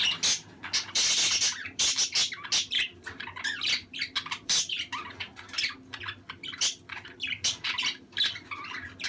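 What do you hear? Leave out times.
A flock of budgerigars in breeding-season chatter: rapid warbling chirps mixed with harsh squawks.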